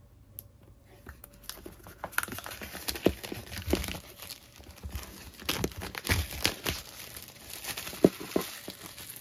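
Clear plastic wrap being peeled and torn off a cardboard product box: faint crinkling with scattered small crackles and clicks, starting about one and a half seconds in.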